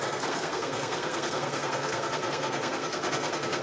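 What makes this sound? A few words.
embroidery machine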